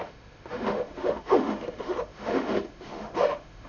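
Fingers scratching and rubbing on a canvas Vans sneaker, over its rubber sole edge and canvas upper, held close to the microphone. The rasping strokes come in a series, about two a second.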